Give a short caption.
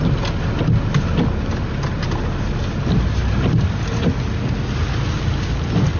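Heavy rain on a car, heard from inside the cabin.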